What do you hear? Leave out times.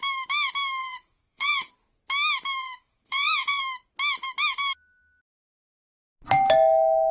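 A rubber squeaky dog toy squeaked in quick runs of two to four squeaks, about fifteen in all. After a short pause a doorbell chime is struck and rings on, fading slowly.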